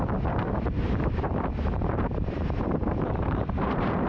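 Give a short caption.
Wind buffeting the microphone on the open deck of a moving car ferry: a steady low rumble with gusts.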